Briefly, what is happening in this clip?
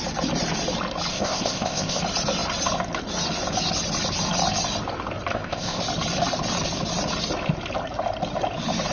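Carbon-steel yanagiba blade being sharpened on a wet Japanese whetstone: a rasping scrape of quick back-and-forth strokes, coming in runs broken by short pauses.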